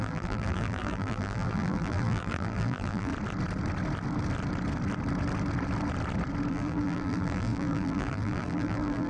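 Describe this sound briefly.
Wind rushing over an action camera's microphone, mixed with the rumble of mountain bike tyres rolling fast down a dirt road. The noise is loud and steady.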